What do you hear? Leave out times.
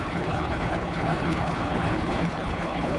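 Class 14 diesel-hydraulic locomotive's engine idling with a steady low hum.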